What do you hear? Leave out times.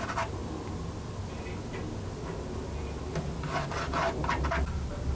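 Soft handling sounds of a fine brush and fingers on a cello's varnished rib while the repaired crack is retouched.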